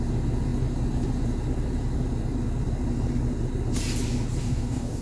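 Steady low hum of the Mercedes ML idling with its climate-control blower running, with a brief soft hiss about three and a half seconds in.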